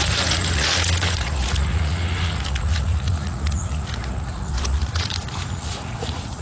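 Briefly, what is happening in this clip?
Scattered rustling and crinkling of dog treats being unwrapped and handed out, over a steady low rumble.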